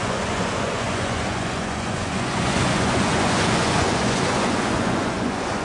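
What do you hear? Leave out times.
Ocean surf breaking and washing over a beach of round cobblestones, a continuous rushing that swells and eases with the waves. Wind buffets the microphone as a low rumble.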